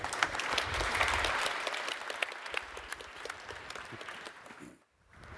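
Audience applauding, swelling a second or two in and then dying away, with the sound cutting out abruptly just before the end.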